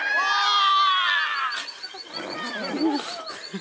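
High-pitched shrieking from children for about two seconds, then lower voices calling out.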